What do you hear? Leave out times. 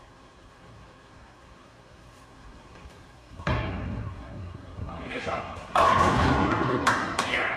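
Bowling ball delivered onto a lane.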